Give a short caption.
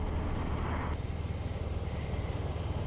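Motorcycle riding along a road: steady engine and road noise with a strong low rumble.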